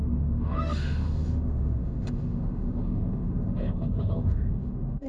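Steady low rumble of a car heard from inside the cabin, with a brief voice sound rising in pitch about half a second in.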